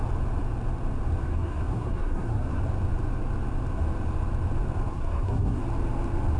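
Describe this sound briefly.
Sanyo 5000-series electric train pulling out and running through a tunnel, heard from behind the driver's cab.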